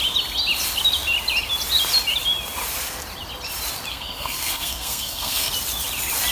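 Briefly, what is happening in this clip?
Songbirds chirping and singing in the background, many short quick notes that keep going.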